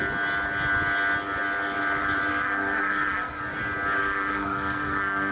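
Bamboo kite flutes (sáo diều) on a Vietnamese flute kite droning in the wind, several fixed pitches sounding together as one steady hum, over low wind rumble.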